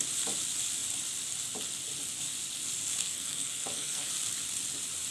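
Sliced onions sizzling in hot oil in a nonstick frying pan, a steady hiss, stirred with a spatula at the start, with a few faint ticks.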